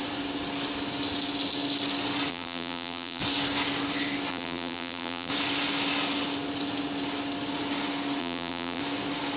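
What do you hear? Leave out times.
Electric water pump by a water storage tank running steadily.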